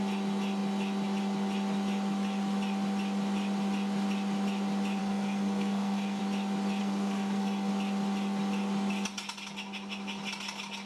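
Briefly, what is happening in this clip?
Small vertical single-cylinder steam engine running on compressed air, with a rapid, even beat of exhaust and valve ticks over a steady hum.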